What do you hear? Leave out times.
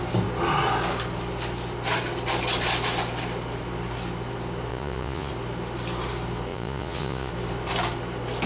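Eating French fries.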